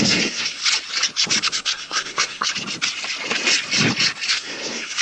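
400-grit wet sandpaper, folded in four, rubbed in small circles over the primer coat of a 3D-printed helmet: a quick run of soft, scratchy strokes, several a second. This is the wet sanding that levels out the print lines in the primer.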